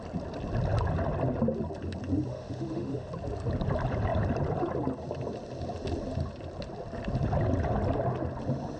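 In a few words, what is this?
scuba bubbles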